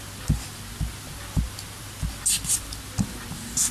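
Glue stick rubbed over paper: a couple of short scraping swipes past the middle and another near the end, with faint low knocks against the notebook page.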